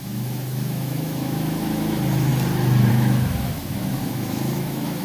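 A motor vehicle engine running, growing louder over the first second and fading away at the end, with its pitch shifting a little past the middle.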